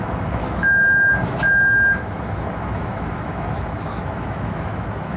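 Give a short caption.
Running noise in a train driver's cab, a steady rumble.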